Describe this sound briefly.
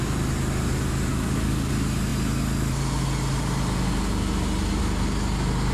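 Wood-Mizer LT15 Wide portable bandsaw mill running, its engine driving the band blade through an ash log. The engine note shifts a few times.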